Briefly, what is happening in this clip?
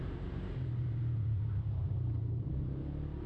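Four-wheel ATV buggy engine running under way, its pitch rising and falling again and again as the throttle is opened and eased off.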